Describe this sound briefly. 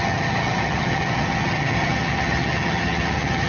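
Small engine running steadily at a constant speed, an even hum with no change in pitch.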